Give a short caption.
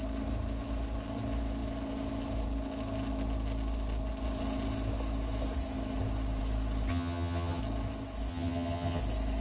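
Boat's outboard motor running at a steady speed.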